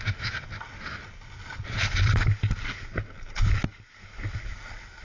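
Burton snowboard sliding and scraping through soft snow, with two louder scraping surges, about two seconds in and again near four seconds.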